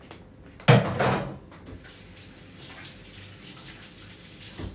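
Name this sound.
water tap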